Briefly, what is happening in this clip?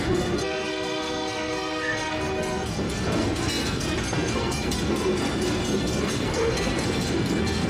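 EMD GP38N diesel locomotive's horn sounding repeatedly over a grade crossing.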